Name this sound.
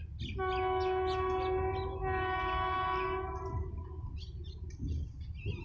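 train horn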